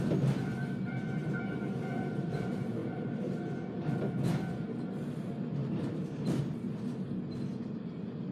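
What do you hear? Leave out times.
KiHa 200 diesel railcar running along the line, heard from inside the cab.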